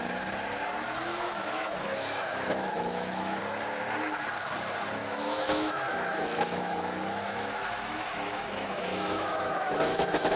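Pontiac Trans Am's LS V8 revving hard through a donut burnout, its pitch rising and falling, while the rear tires squeal and skid on the asphalt. A few sharp cracks cut through in the second half.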